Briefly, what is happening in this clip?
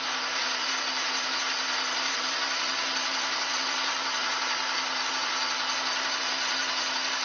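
Metal lathe running at a steady speed with a steady mechanical whine, turning a knurled brass bar while a cutting tool cuts a narrow groove into it.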